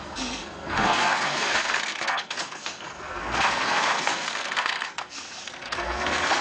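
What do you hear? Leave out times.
Truck loaded with bamboo poles manoeuvring, engine running.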